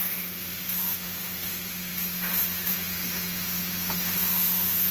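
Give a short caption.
A motor running steadily with a low hum, with hissing that comes and goes over it.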